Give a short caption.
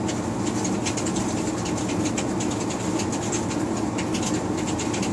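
A cat lapping and playing at a stainless steel bowl of ice water, making many small, irregular clicks and taps.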